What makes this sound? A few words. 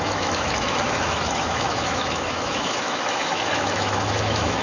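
diesel engine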